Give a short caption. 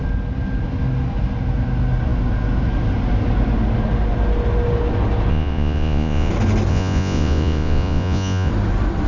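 Diesel locomotive standing at a platform, its engine running with a steady low rumble.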